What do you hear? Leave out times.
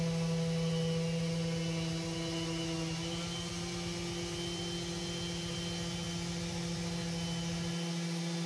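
Random orbital sander running steadily.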